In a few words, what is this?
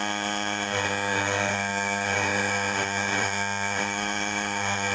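chainsaw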